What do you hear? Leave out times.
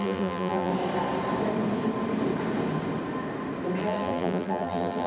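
Electric train sounds in a large station: a steady high whine with shifting motor tones as a train moves.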